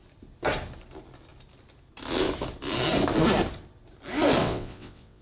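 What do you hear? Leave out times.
Zipper on the DBPOWER DJS90 jump starter's hard-shell carrying case being pulled open around the case in three rasping runs.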